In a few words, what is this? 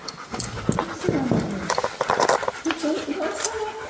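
dog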